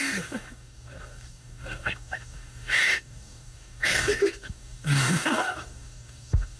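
A pet animal making short breathy sounds, about four bursts a few seconds apart, some with a brief pitched cry, and a single low knock near the end.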